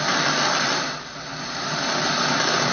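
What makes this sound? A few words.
TV static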